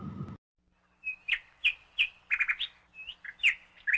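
A small bird chirping: a string of short, sharp chirps beginning about a second in, some coming in quick runs of two or three.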